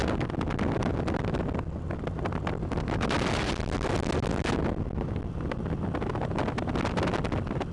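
Wind buffeting a handheld camera's microphone on a moving motorcycle, with the motorcycle's engine and road noise running underneath. The gusting is rapid and uneven, at a steady overall level.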